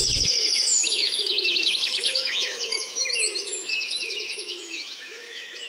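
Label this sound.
birds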